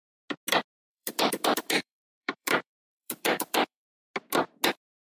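Small neodymium magnetic balls clicking and snapping together as they are set into place, in quick little clusters of sharp clicks about every half second to second.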